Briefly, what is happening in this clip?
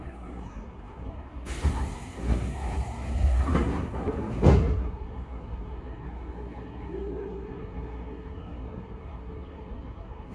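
Interior of a standing Tobu 9000-series electric commuter car, a steady low hum with faint steady tones.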